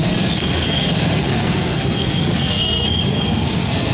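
Steady low background rumble, with a few faint, brief high-pitched chirps and a small click or two.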